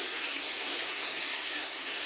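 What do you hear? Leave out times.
Bath tap running steadily, water pouring into a filling bathtub.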